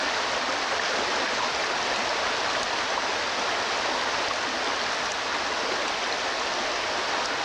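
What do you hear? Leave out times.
A shallow, rocky trout stream rushing over stones: a steady, even rush of flowing water.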